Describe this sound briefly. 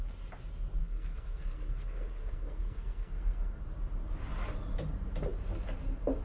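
Coffee-shop room ambience.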